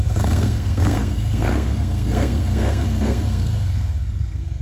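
2014 Harley-Davidson Ultra Glide Limited's Twin Cam 103 V-twin breathing through Rinehart aftermarket exhausts. The throttle is blipped several times in quick succession, then the engine settles back to a steady idle near the end.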